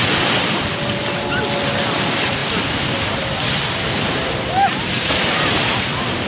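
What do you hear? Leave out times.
Small waves breaking and washing up a sandy beach.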